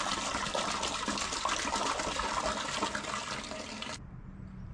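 Ocean water poured from a plastic bottle into a stainless steel stock pot, splashing steadily as the pot fills. It cuts off suddenly about four seconds in, leaving only a low hum.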